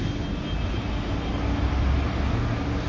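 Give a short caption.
Steady low rumble and hiss of room noise from a seated congregation, with a faint steady hum underneath.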